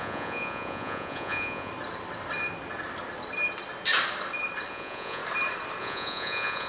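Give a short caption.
Motorised lift of an automated greenhouse bench system running as it moves a plant-filled growing bench.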